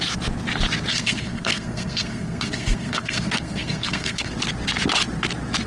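US $1 and $5 paper bills being handled and leafed through one at a time: a quiet run of short, irregular paper rustles and flicks.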